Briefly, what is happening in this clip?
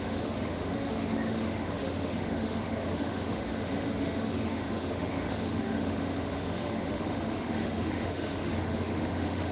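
Aquarium water bubbling steadily as a curtain of air bubbles rises through the tank, over a steady low hum.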